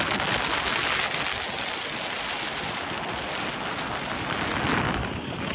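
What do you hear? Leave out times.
Argo Parahyangan intercity passenger train running, heard from an open window or doorway: a steady rumble of wheels on the rails, with wind buffeting the microphone.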